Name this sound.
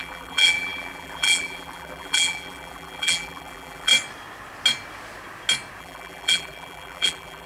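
crossing bell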